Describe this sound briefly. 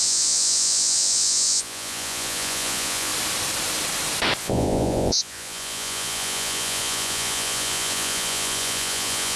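Software-defined radio receiver's audio output giving steady hiss and static from an L-band satellite band.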